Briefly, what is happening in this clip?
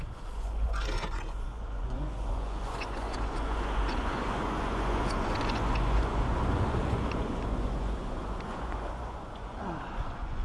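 A car driving through deep floodwater, its wheels throwing up a wave of splashing water.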